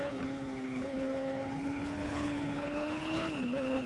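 Yamaha FZ1's inline-four engine pulling steadily under way, its pitch climbing slowly as the revs rise, then dropping a step near the end as the throttle eases.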